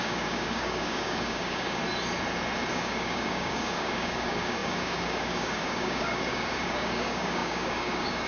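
NJ Transit Arrow III electric multiple-unit train standing at the platform, its onboard electrical equipment and blowers running with a steady hum and a thin steady high whine.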